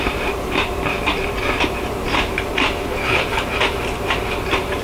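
Close-up crunchy chewing of a battered, air-fried onion ring: irregular crisp crackles, a few a second.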